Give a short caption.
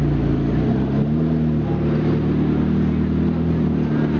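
Sports car engines running at low revs in slow street traffic, a steady low rumble with small rises in pitch.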